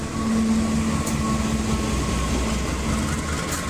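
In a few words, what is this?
train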